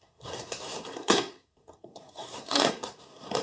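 Scissor blade slitting packing tape along the seam of a cardboard box, in several scraping strokes with short pauses between.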